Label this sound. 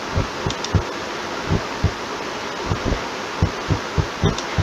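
computer mouse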